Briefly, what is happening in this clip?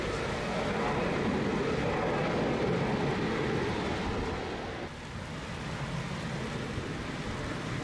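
Twin-jet airliner landing in heavy rain: steady jet engine noise mixed with rain and wind buffeting the microphone.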